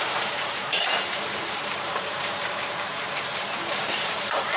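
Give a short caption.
Egg fried rice sizzling in a wok over a gas flame.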